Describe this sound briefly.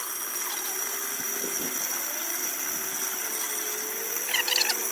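Water from a garden hose jetting into a partly filled glass aquarium, a faint steady splashing rush.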